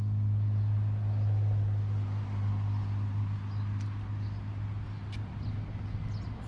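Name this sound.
heavy vehicle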